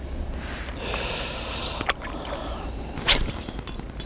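Small spinning reel with its drag set loose, ticking in a quick run of clicks from about three seconds in as line is pulled off it by a hooked fish. A short breathy hiss about a second in.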